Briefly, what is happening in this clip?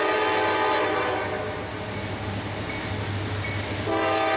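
Diesel freight locomotives (a GE D9-44CW leading an EMD SD70M-2) sounding the air horn for a grade crossing.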